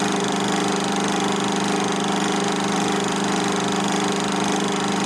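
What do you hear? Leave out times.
Film projector running: a steady mechanical hum with a constant hiss.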